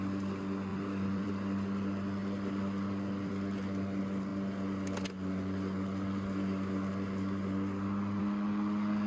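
Worx Nitro 40V cordless push lawn mower's battery-powered electric motor and blade running steadily while cutting grass: a steady whine with a hiss of cut grass. A brief sharp tick about five seconds in.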